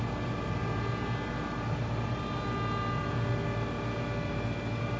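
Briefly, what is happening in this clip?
Portable fire pump engines running steadily at high throttle while their hoses discharge water, a continuous low hum.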